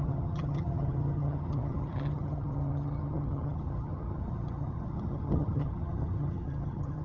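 Engine hum and tyre noise of a moving vehicle heard from inside the cab, with a low thump about five and a half seconds in.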